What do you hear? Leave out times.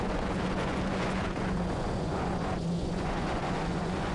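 Tricopter's brushless motors (Emax XA2212 980 kV) and propellers running loud, close to the microphone.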